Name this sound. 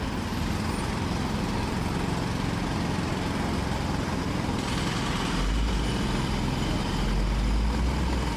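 jackhammer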